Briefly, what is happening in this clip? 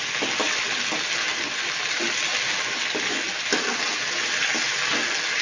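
Sliced chillies, shallots, garlic and tauco (fermented soybean paste) sizzling in hot oil in a wok, stirred with a metal spatula that scrapes and knocks against the pan.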